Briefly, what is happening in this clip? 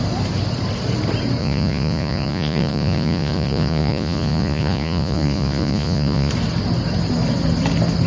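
Insects calling in a steady, high-pitched drone.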